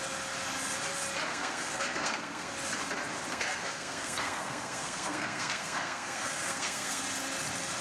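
Volvo EC 950F demolition excavator running under load with a steady whine, its MBI SH 1100R Eagle III scrap shear working through scrap, with irregular clanks and scrapes of metal.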